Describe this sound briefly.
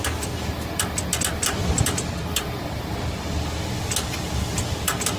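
Gas furnace burners running.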